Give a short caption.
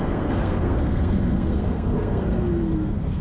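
Ninebot Max G30P electric kick scooter riding along a park path: steady rumble of wind and tyres on the mic.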